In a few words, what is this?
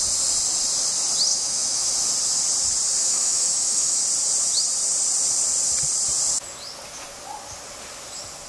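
insects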